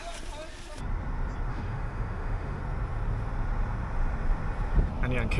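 Steady low road and engine rumble heard inside a car's cabin while it drives along a highway, after about a second of brighter, hissier noise at the start.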